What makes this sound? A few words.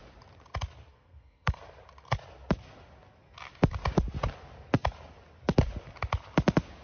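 fireworks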